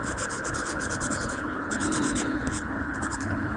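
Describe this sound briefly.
Felt-tip permanent marker rubbing faintly on paper in quick, short strokes as it fills in a black area of an ink drawing.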